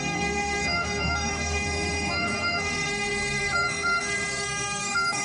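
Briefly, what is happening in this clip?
Two-tone siren of an Italian fire engine, a Scania, switching back and forth between a high and a low pitch, over the truck's engine. It grows slowly louder as the truck approaches.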